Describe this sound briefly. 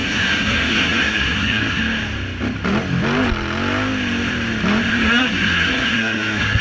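Can-Am Renegade 800R ATV's V-twin engine revving up and down again and again as the quad is ridden hard over a dirt track.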